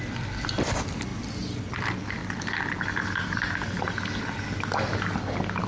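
Person chewing a soft takoyaki ball, close-miked wet, crackly mouth sounds, most busy from about one and a half seconds in, over a steady low hum.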